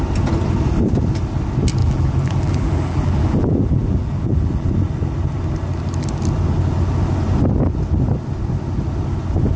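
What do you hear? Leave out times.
Strong storm winds gusting and buffeting the microphone, with a steady low rumble underneath.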